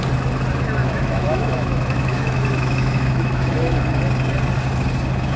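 Large truck's engine idling with a steady low hum, a thin steady high tone above it.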